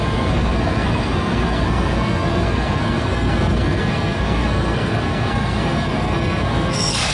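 Washington Metro 3000-series railcar at the platform, its equipment running with a steady rumble, then a short sharp hiss of air about six and a half seconds in.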